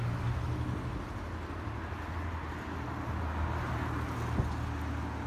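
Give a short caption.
Road traffic on a town street: cars passing one after another, their engines and tyres swelling and fading over a steady background hum.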